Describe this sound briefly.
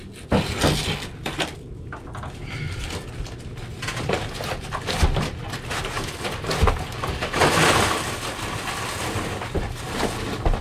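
Roof demolition by hand: irregular knocks, clatter and scraping of boards and debris being worked loose.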